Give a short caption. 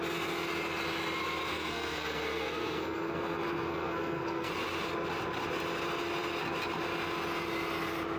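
Kobelco SK120 crawler excavator's diesel engine running steadily under hydraulic load while digging and swinging loads of earth.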